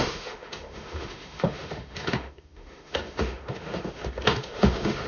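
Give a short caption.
Packaging being handled and pulled at while unwrapping a gift: irregular, fairly quiet rustling and crinkling with scattered small clicks and taps.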